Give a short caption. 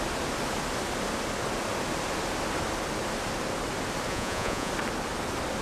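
Steady, even rushing noise with no distinct events, of the kind that running water or wind in the trees makes.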